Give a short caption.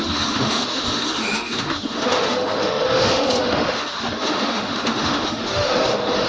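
Diesel engine of an early BS4-era Ashok Leyland lorry running under way, heard from inside the cab.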